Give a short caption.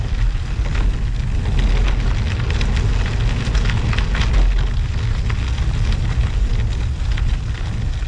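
Wind noise on the camera microphone while riding, with a continuous fine crackle from studded bicycle tyres (Schwalbe Marathon Winter Plus) rolling over snow and ice.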